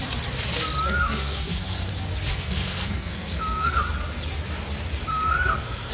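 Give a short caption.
Dry straw rustling as handfuls are pulled apart and scattered by hand for mulch.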